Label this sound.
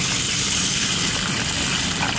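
pouring water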